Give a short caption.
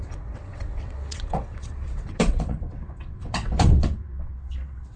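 Paper food wrapper and a cardboard chicken box being handled, with crinkling rustles and a few knocks.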